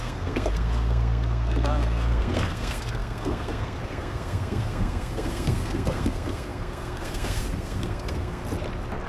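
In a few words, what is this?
wind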